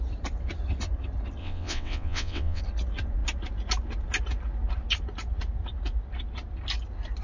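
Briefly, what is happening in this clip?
Close-up eating sounds: a mouthful of rice and seasoned bean sprouts being chewed, with many irregular crisp clicks and crunches, and a spoon now and then scraping in a food jar, over a steady low hum.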